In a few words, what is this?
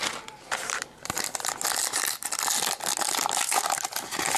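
card pack wrapper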